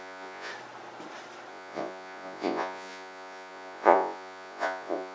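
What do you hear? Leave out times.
Irregular clicks, taps and knocks of a Harley-Davidson V-Rod's air box cover being handled and pressed down onto its grommets.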